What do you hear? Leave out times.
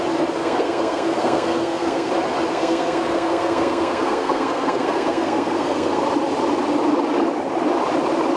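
A Fribourg Railways (GFM) metre-gauge electric train pulling away and running along the track.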